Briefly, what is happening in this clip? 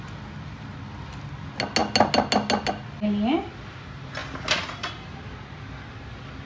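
Kitchen utensils clinking.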